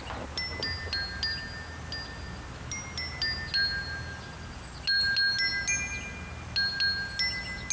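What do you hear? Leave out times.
Chimes tinkling: irregular clusters of short, high, ringing bell-like notes.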